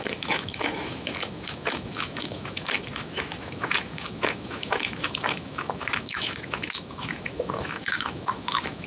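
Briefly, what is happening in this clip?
Close-miked chewing and biting of a croffle: the crisp, flaky croissant-waffle crust crackles and crunches in many irregular sharp bites and chews.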